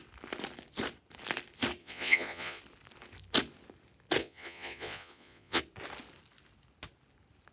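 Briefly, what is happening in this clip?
Thick slime mixed with small foam beads being stretched, pulled apart and squeezed by hand, giving irregular sticky crackles and sharp pops, with a couple of quieter pauses.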